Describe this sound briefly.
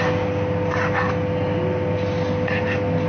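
Kitchen knife slicing through garlic chives onto a cutting board: several short, sharp taps of the blade hitting the board at irregular intervals.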